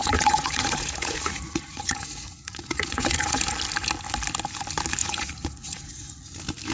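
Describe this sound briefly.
Grey dirt blocks crumbling in the hands and dropping into a bucket of water.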